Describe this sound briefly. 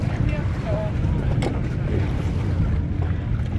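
Steady low rumble of wind on the microphone, with faint voices calling now and then and a few brief knocks.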